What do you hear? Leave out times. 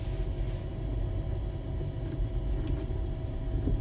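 Car driving on a snow-covered road, heard from inside the cabin: a steady low rumble of engine and tyres, with a faint steady whine on top.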